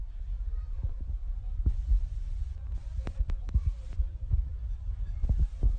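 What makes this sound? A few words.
rumble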